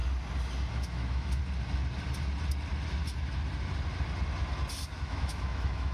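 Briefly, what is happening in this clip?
Diesel locomotive engines running with a deep, steady rumble.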